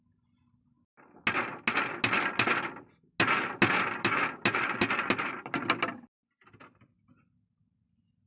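Hatchet striking thin wooden slats on a bamboo bed frame: quick sharp blows about three a second, in two runs with a brief pause between, then a few faint knocks.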